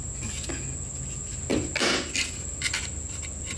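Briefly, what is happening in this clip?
Rusted metal parts of an old Hitachi G13S1 angle grinder's gear and motor housings knocking and clinking as they are handled and worked apart by hand. There are a few isolated knocks.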